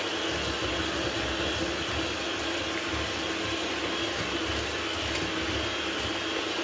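Electric hand mixer running at a steady speed, its beaters whisking an egg into creamed butter and sugar, with an even motor whine.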